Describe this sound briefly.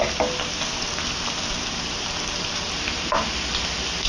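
A wooden spoon stirring onions and bacon in a stainless skillet: a handful of faint taps and scrapes against the pan.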